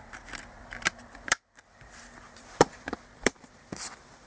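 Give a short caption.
Steelbook Blu-ray case being handled on a desk: scattered sharp clicks and taps.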